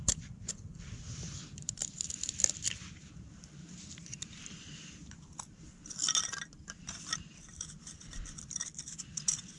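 A knife shaving and scraping along a stick of wood in short scratchy strokes, with sharp clicks; about six seconds in, a brief clatter as dry kindling sticks are handled.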